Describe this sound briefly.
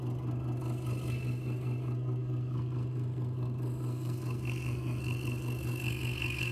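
Hegner Multicut 2S scroll saw running steadily, its blade cutting fine pierce work in a small wooden block. Under the steady machine hum, a higher cutting sound comes and goes as the blade bites, dropping out briefly several times.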